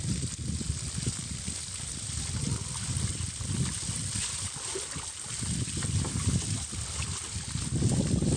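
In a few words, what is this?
running water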